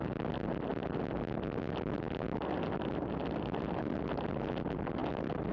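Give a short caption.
Steady rush of wind on the microphone of a camera mounted on a bicycle coasting down an asphalt road at about 35 to 45 km/h.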